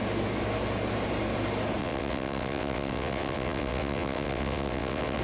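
Steady mechanical hum and hiss of room background noise, with a constant low drone underneath. No cracks, pops or knocks.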